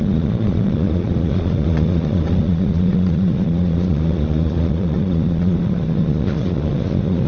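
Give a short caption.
Steady cabin noise of an Embraer E190 airliner taxiing, its GE CF34 turbofans at low power with a steady hum and a faint high whine.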